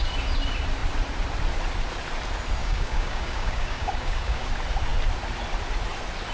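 Steady rush of flowing river water, with a low wind rumble on the microphone.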